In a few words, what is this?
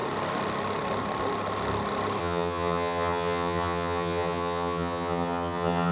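outboard motor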